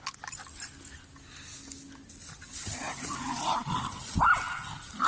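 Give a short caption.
Dog barking in short, high-pitched barks while playing.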